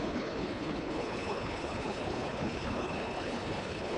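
Loud, steady din of a busy hall with radio-controlled model machines working. A thin high whine joins about a second in.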